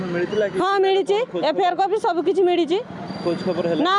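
A woman speaking emphatically in Odia, with a brief pause near the start and another about three seconds in, and a steady low hum showing in the gaps.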